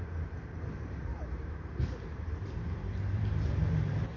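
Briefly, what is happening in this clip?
Steady road traffic noise.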